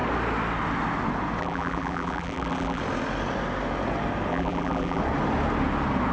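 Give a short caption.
Ambulance two-tone siren sounding as the ambulance approaches and passes.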